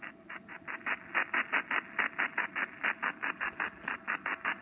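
Icom IC-7300 HF receiver's audio on upper sideband, pulsing with rapid bursts of noise, about six a second. It is powerline-networking interference from a TP-Link TL-PA211 Ethernet-over-power adapter carrying a stream of IP camera data, which wipes out HF reception.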